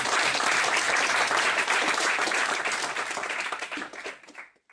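Audience applauding, starting at once and fading out about four and a half seconds in.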